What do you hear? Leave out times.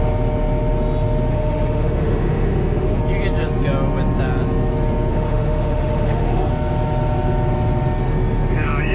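John Deere 5830 self-propelled forage harvester running steadily while chopping corn, heard from inside its cab.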